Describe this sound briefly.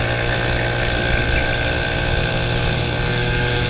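Goped scooter's small motor running steadily under way.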